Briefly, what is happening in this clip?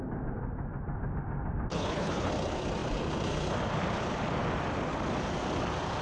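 Baja minibike's small single-cylinder four-stroke engine running under throttle on a dirt trail, mixed with heavy wind rush on the helmet camera.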